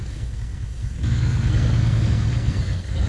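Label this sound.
car engine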